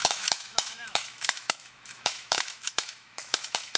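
Several rifles firing at once in a ragged, uneven volley: sharp shots come about four a second, some overlapping, as a squad engages targets.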